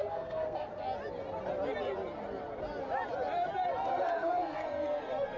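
Several people talking at once around a crowd on a busy street: overlapping voices and chatter, with no single voice standing out for long.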